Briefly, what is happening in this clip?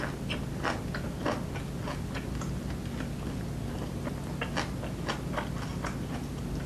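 Close-up eating sounds: someone chewing braised pork belly and shishito peppers, with irregular crisp clicks and crunches over a faint steady hum.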